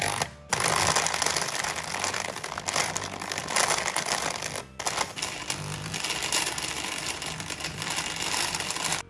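Stick blender running its chopper-bowl attachment, chopping chunks of dark chocolate. It runs in pulses: a short burst, a long run, a brief stop around the middle, then another long run that stops just before the end.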